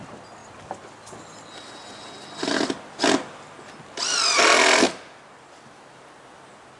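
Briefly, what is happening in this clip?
A cordless drill driving screws into wood, first in two short bursts.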